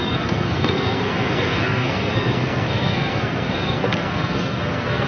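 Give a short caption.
Steady street traffic noise of passing vehicles, with a few light clicks.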